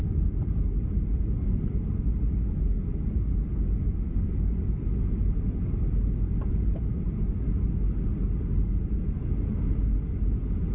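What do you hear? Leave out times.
Steady cabin noise inside a Boeing 737-800 descending on approach: its CFM56 jet engines and the airflow past the fuselage as an even, low rumble.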